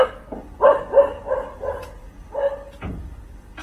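A dog barking, a string of about six short barks in the first three seconds, with a click near the end.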